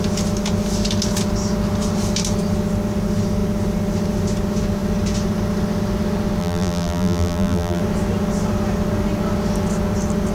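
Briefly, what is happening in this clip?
Bus engine idling, heard from inside the upper deck as a steady low hum with a constant drone, while the bus waits at a red light.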